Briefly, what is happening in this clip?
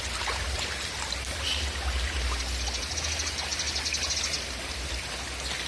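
Outdoor ambience: a fluttering low rumble of wind on the phone microphone.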